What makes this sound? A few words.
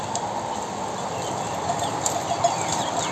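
sheep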